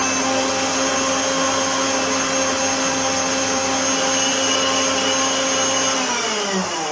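Electric stand mixer running at a steady speed with a motor whine, beating a liquid mix of milk, yeast, oil, water and egg. About six seconds in it is switched off, and the whine falls in pitch as the motor spins down.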